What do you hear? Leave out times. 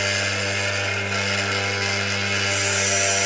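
Einhell bench grinder running with a steady motor hum while the metal shaft of a microwave turntable motor is ground on its wheel to narrow the shaft's flat side. The high rasping grind swells and eases in several long stretches as the shaft is pressed to the wheel and eased off.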